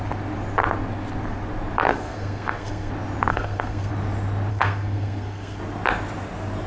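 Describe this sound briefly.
Silicone pop it fidget toy, its bubbles pressed in one by one, each giving a sharp pop. Several quick, uneven pops come first.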